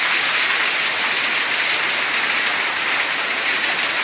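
A steady, even hiss of water with no separate drops, splashes or pitched sounds.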